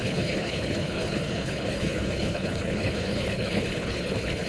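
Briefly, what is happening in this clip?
Piper Archer II's four-cylinder Lycoming O-360 engine and propeller running at low taxi power, heard from inside the cabin as a steady low rumble.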